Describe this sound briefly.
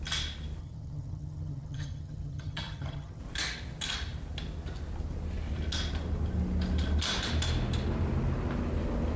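A child's small bicycle clicking and creaking irregularly as it is pedalled slowly over concrete.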